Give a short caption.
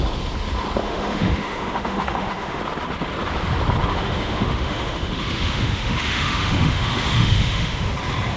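Wind rushing over a skier's camera microphone, mixed with the skis sliding over wind-packed snow.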